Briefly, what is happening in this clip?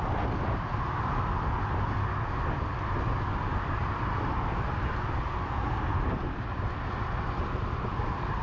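Steady wind rush on the microphone of a bicycle-riding action camera moving at about 15–18 mph, mixed with the continuous noise of car traffic on the adjacent highway.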